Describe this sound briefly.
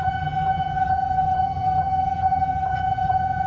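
Railway level-crossing warning bell sounding while the barrier is down for an approaching train.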